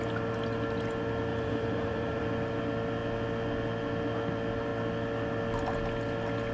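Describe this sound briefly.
Rinse water being poured from a glass beaker holding cement silver powder.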